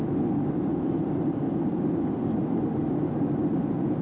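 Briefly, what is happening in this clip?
Steady in-flight cabin noise of a Boeing 737-800, heard from a window seat by the wing: the drone of its CFM56 engines and the rush of air past the fuselage, unchanging throughout.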